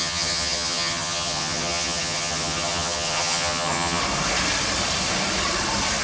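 Steady, loud hissing rush of a pressurised spray from a hand-held hose nozzle.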